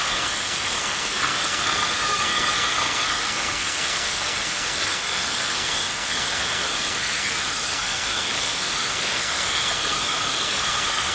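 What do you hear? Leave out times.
A few handling knocks.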